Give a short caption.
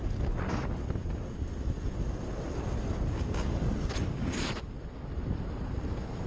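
Heavy wind buffeting on the camera microphone while riding a GasGas EC 250 two-stroke dirt bike, the engine running underneath the wind.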